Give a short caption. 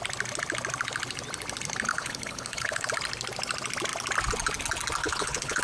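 Buzzbait retrieved across the water surface, its spinning blade churning the water in a rapid, fluttering gurgle of splashes and ticks.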